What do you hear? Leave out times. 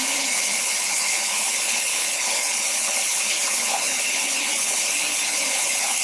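Band saw mill running, its narrow blade ripping lengthwise through a thick log slab: a loud, steady, high hiss that never lets up.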